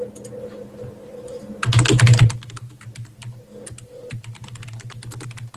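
Typing on a computer keyboard: a few scattered key clicks, then a quick, louder run of keystrokes about one and a half seconds in, followed by rapid continuous typing. A faint low hum runs underneath.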